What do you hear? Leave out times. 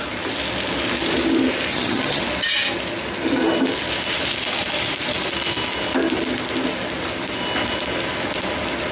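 Beaten egg frying in hot oil in a frying pan: a steady sizzle, broken several times by short sharp clicks and knocks.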